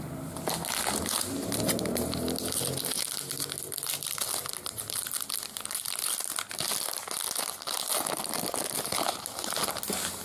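Foil trading-card pack wrapper being torn open and crinkled by hand, a dense run of sharp crackles that starts about half a second in and stops near the end.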